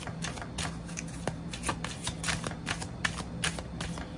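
A deck of large oracle cards shuffled overhand by hand, with a quick, irregular patter of soft card-on-card slaps, several a second.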